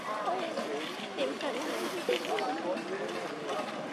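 Several people talking at once in the background, the voices overlapping and not close to the microphone.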